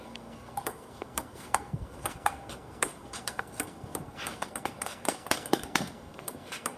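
Table tennis rally: the ball clicking back and forth off paddles and the table top in a quick, uneven run of sharp ticks, starting about half a second in.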